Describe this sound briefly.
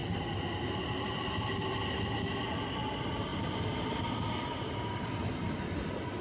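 JR limited express electric train pulling out and speeding up past the platform: a whine of several tones that slowly rise in pitch as it gathers speed, over rolling wheel rumble.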